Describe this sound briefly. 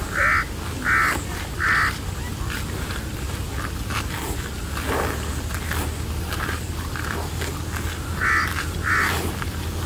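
Water buffalo grazing, tearing and chewing grass with a scatter of crisp rips and crunches.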